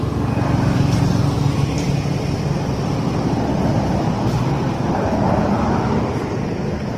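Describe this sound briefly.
Motor traffic on a nearby road.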